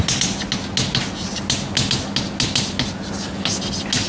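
Chalk on a blackboard while a word is written by hand: an irregular run of sharp taps and short scratches, several a second.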